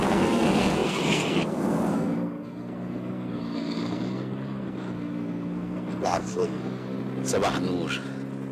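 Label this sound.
train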